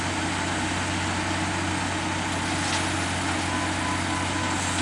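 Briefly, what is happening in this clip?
Diesel engines of heavy machinery running steadily.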